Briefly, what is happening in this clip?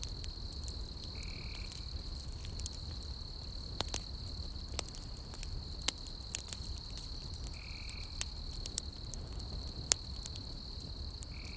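Campfire burning: logs crackling and popping over a low rumble.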